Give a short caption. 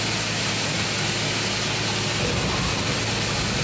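Tenias continuous almond harvester running while harvesting along the tree row: loud, steady engine and machinery noise with a strong hiss.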